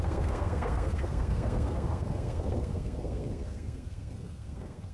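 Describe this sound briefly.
Rolling thunder over rain.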